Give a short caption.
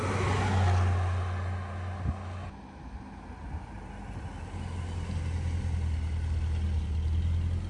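1959 Ford Thunderbird's V8 engine running as the car drives past, heard across a few edited shots.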